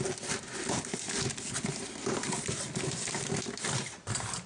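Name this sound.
parcel packaging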